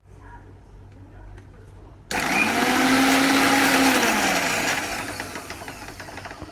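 Electric mixer grinder (Preethi Platinum Plus) grinding shallots, garlic and dried shrimp into a spice paste. The motor starts suddenly and runs loud for about two seconds, then its pitch drops and the sound fades over the last couple of seconds.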